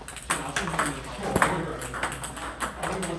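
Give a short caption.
Table tennis balls being hit in a multiball drill.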